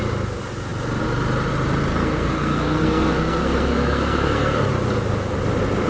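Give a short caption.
Motorcycle engine running as the bike rides along at low speed.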